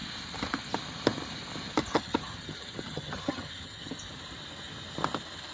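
A metal angu cutter knocks and scrapes irregularly against a metal pot as cornmeal is worked into boiling water for angu, over a steady hiss.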